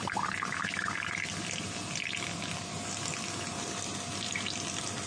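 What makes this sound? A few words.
fish splashing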